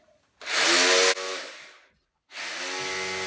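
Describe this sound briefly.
Handheld power saw on a lattice sheet: a few light knocks as it is handled.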